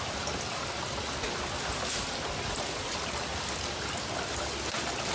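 Garden water fountain running on its new replacement pump, water trickling and splashing steadily. There are two light clicks, about two seconds in and about five seconds in.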